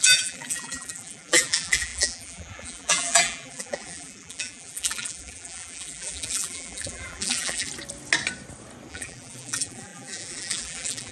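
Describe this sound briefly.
A metal ladle clinking and scraping against a steel cooking pot while meat broth pours and drips onto a steel plate.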